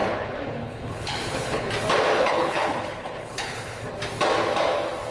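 A Smith machine bar and its weight plates during bench press reps: a few knocks and clanks, each followed by a rush of noise that dies away over about a second.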